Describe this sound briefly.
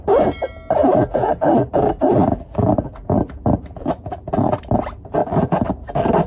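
Hands rubbing and squeezing filled latex balloons: a fast, dense run of rubbery squeaks and scrapes.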